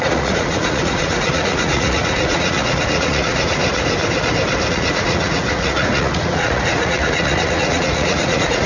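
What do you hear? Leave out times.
Pencil shading on paper pinned to a drawing board: a faint, steady scratching as the graphite is worked back and forth to build up tone.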